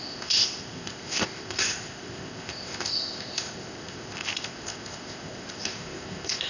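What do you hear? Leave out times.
A trading-card pack wrapper being torn and crinkled, with a few light clicks of cards being handled.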